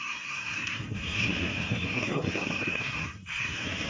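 Electric motors of a toy RC excavator whining in short runs of about half a second to a second, with a gritty scraping as its bucket digs through dirt.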